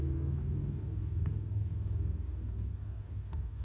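Steady low rumbling hum, with a couple of faint clicks.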